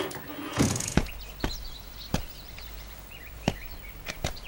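Footsteps, a series of separate steps, with small birds chirping in the background.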